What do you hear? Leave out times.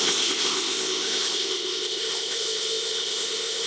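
Electric glass-bowl food chopper (called a meat grinder) running, its blades mincing lemongrass, ginger, garlic and onion.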